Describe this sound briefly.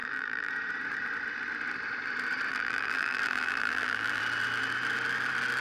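Motorcycle engine running on the move, recorded from the bike, under a steady high-pitched whine and wind noise.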